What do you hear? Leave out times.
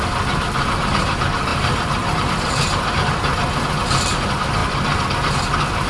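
Bowling alley pinsetter machine running steadily with a low mechanical drone.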